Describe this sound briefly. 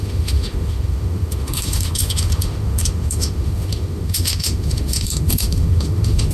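Small plastic clicks and snaps, irregular and scattered throughout, as the jointed parts of a transforming toy ambulance robot are folded by hand into its vehicle form.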